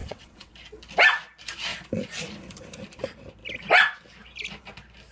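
Two short, loud animal calls about two and a half seconds apart, with softer chirps and clicks between them.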